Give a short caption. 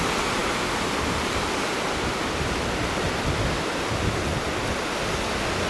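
Ocean surf washing and breaking over rocks along a rocky shoreline, a steady rushing wash, with wind buffeting the microphone.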